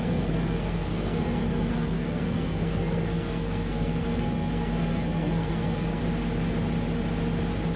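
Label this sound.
noise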